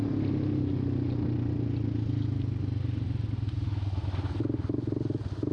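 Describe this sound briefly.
Honda Recon 250 utility ATV engine running under changing throttle, its pitch rising and falling as it is ridden over a rough trail. Scattered short knocks and clatters from the machine jolting over the bumps.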